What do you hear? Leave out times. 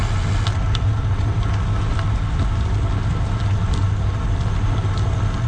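Steady low rumble of road traffic heard while cycling, with scattered faint clicks.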